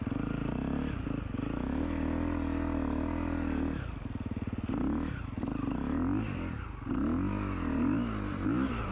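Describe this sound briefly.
Motorcycle engine running steadily at idle.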